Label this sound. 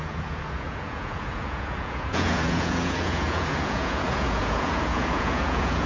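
traffic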